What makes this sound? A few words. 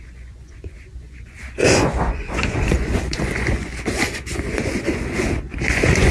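clothes rustling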